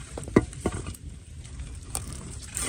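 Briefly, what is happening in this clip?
Dry bamboo leaf litter and soil rustling and crackling as a gloved hand brushes them away from the base of a bamboo shoot.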